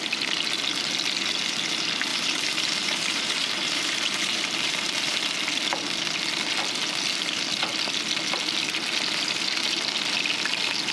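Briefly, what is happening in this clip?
Chicken pieces frying in oil in a non-stick pan on a portable gas stove: a steady sizzle with fine crackles.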